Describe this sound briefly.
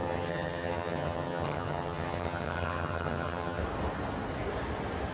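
Escalator running: a steady low rumble with a light rattle, heard in the echoing hall of a large shopping mall.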